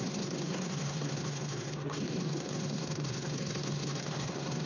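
Coarse 100-grit sandpaper rubbed by hand over a surfboard's tail, a steady scratchy sanding to prep cosmetic cracks for filling. A single click about halfway through.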